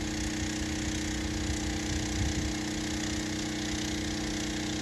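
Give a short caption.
A steady machine hum holding two unchanging pitches, with an uneven low rumble of wind buffeting the microphone.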